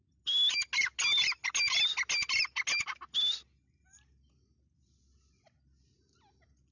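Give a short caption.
Female grey francolin calling.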